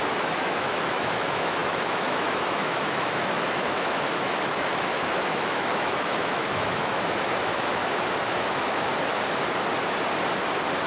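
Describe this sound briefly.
Heavy rain pouring down steadily, an even hiss that does not let up.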